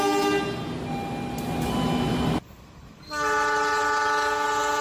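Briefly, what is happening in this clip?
CC206 diesel locomotive's horn sounding in several long blasts over the noise of the train running; during the third blast the pitch sags slightly.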